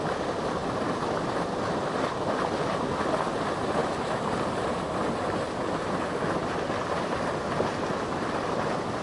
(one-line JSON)
{"title": "ERM fieldwork -Ohakvere basin drains", "date": "2010-07-05 13:02:00", "description": "5 drains of the basin", "latitude": "59.22", "longitude": "27.47", "timezone": "Europe/Berlin"}